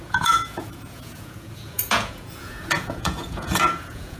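Aluminium pressure cooker lid being twisted open and lifted off: about five sharp metal clinks and knocks, the loudest about half a second in with a short ring.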